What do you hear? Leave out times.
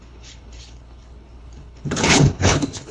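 Sheets of coloring-book paper rustling as they are handled and shuffled.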